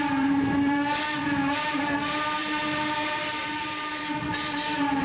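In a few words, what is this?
steam whistle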